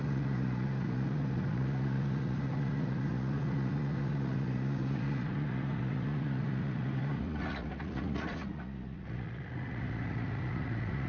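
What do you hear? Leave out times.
John Deere 870 compact tractor's three-cylinder diesel engine running steadily under way.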